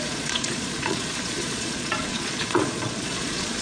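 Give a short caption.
Chopped onions sizzling steadily in hot oil in a metal pressure cooker pot while a wooden spoon stirs them.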